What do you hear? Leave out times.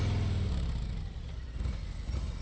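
Harley-Davidson Ultra Limited's V-twin engine running at low speed, a steady low rumble with small rises and falls of throttle as the heavy touring bike is ridden slowly past.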